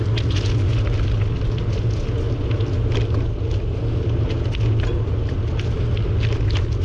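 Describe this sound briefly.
Steady low rumble of wind buffeting a bike-mounted microphone over tyre and road noise during a bicycle ride.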